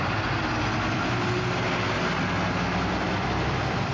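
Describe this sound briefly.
A Porsche 944 rally car's engine idling steadily.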